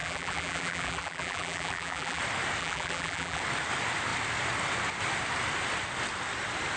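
Fast, shallow river water rushing steadily over rocks close to the microphone, with a few faint knocks.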